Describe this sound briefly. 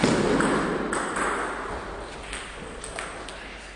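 Table tennis ball clicking sharply off bats and the table in a series of quick, irregular hits, echoing in a large hall, with voices at times.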